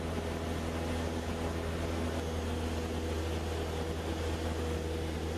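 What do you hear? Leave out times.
Small single-engine high-wing plane's engine and propeller running at a steady cruise, heard from inside the cabin as an even low drone with steady pitched tones above it.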